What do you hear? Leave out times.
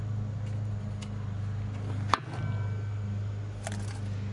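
Scattered light metallic clicks and scrapes as a tool works the parking-brake shoe adjuster behind the rear brake rotor.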